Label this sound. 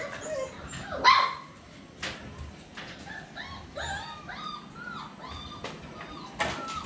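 dog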